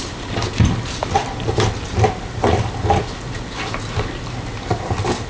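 Basset hound gnawing on a knotted rawhide bone: irregular crunches and clicks of teeth working the bone, with the sharpest knock about half a second in and the chewing thinning out in the second half.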